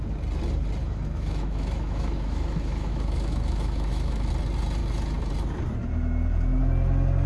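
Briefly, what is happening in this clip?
Dennis Dart single-deck bus engine heard from inside the passenger saloon while the bus is under way.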